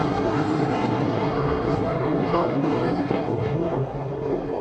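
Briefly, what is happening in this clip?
Sydney Tangara electric suburban trains moving through stations, their traction motors whining.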